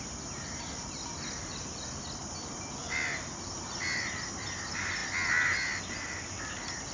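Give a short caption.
Short, harsh cawing bird calls.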